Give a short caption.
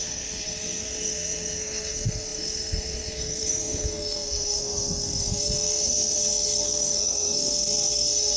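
Electric RC helicopter (E-flite Blade 450 3D) in flight: a steady high-pitched whine from the brushless motor and drive gears, with the rotor buzz, wavering in pitch as the throttle and pitch change.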